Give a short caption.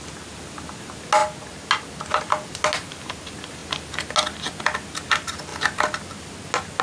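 A small metal spatula scraping and chipping pressed eyeshadow out of a plastic palette's pans: irregular sharp clicks and scratches, often in quick clusters.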